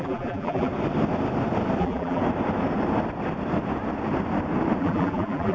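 Steady vehicle engine and cabin rumble heard from inside the vehicle while it waits in traffic, with no horn sounding.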